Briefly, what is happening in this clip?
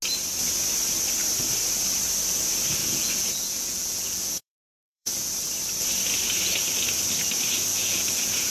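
Steady high-pitched chorus of insects such as crickets.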